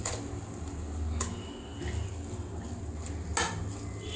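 Metal spoon scooping and scraping mutton gravy in a steel bowl and dropping it onto rice in a pot, with a few light clicks and one sharp clink of the spoon on metal about three and a half seconds in. A faint low hum runs underneath.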